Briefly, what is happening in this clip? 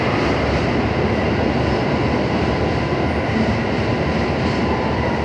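JR 221 series electric train running through a tunnel, heard from inside the car: a loud, steady rumble and rush of wheels on rail, echoing off the tunnel walls, with a faint steady high tone under it.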